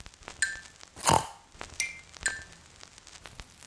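A single short pig oink about half a second in, set among a few brief high-pitched blips over a faint crackle.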